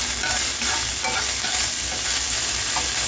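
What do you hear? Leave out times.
Thin strips of pork sizzling in oil in a nonstick frying pan while being stirred with chopsticks, with small clicks and scrapes of the sticks against the pan.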